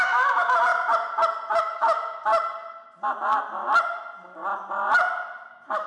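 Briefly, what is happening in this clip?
Short-reed Canada goose call blown by hand in fast runs of honking notes that break sharply in pitch.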